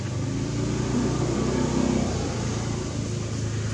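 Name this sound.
vehicle engine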